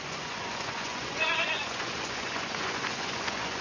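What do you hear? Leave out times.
Steady rain falling on roof tiles and wet ground, an even hiss.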